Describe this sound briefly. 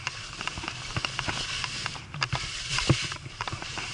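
Skis sliding and scraping over snow as the skier turns down the slope, a hissing scrape broken by many sharp clatters, swelling and fading turn by turn.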